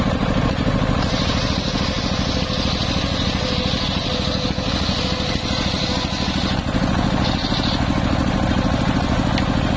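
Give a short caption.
Large circular saw blade of an engine-driven sawmill table ripping lengthwise through a waru log, over the steady running of the stationary engine that turns it by belt. A higher cutting whine comes in as the log is fed into the blade.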